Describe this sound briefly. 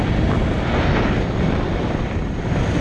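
Airbus A320-214's CFM56 jet engines during the landing rollout.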